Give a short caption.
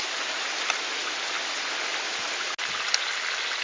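Beef ribs and vegetables sizzling in a wok as the braising sauce reduces to a glaze: a steady hiss with scattered sharp clicks and pops.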